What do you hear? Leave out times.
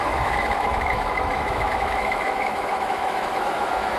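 1/10-scale HB-R1002 Bronco RC crawler driving steadily: a continuous whir from its 550-size electric motor and geared four-wheel drivetrain as it crawls over wet dirt and through muddy puddles.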